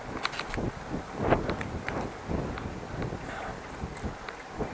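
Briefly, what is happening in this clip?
Wind buffeting the microphone of a camera on a moving bicycle.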